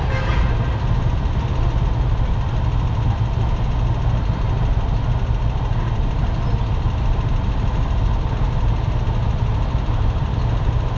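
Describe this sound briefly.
Road and traffic noise of a car driving along a city street: a steady low rumble of tyres and engine.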